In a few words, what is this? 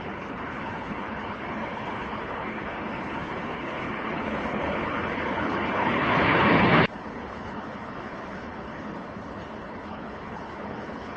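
jet airliner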